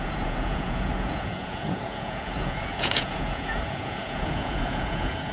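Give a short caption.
Diesel multiple units at a platform.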